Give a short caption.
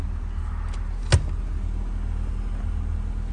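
1990 Toyota Sera's 1.5-litre four-cylinder engine idling steadily, with two sharp clicks along the way.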